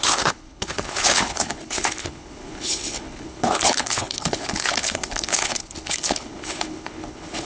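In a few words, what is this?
plastic wrap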